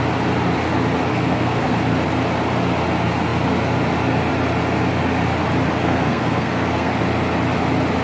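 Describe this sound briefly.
Gas torch flame burning steadily against a bronze sculpture, a constant rushing noise that does not change, as the metal is heated to take a patina.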